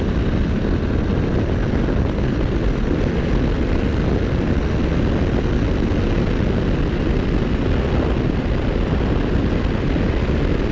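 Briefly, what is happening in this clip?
A Honda NC750X motorcycle at steady cruising speed on the highway: a constant rush of wind over the microphone mixed with the low drone of its parallel-twin engine.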